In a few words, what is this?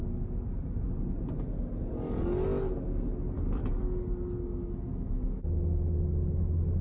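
car interior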